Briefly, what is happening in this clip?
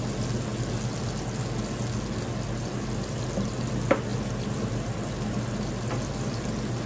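Garlic and tomatoes sizzling steadily in olive oil in a frying pan as they are stirred with a plastic spoon, over the steady hum of a range-hood exhaust fan. A single sharp tap sounds late on.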